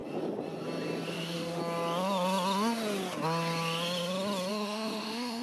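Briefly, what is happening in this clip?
Small two-stroke petrol engine of a large-scale RC truck held at high revs.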